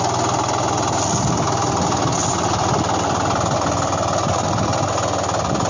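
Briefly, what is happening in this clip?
Tractor engine running steadily with a low, knocking beat.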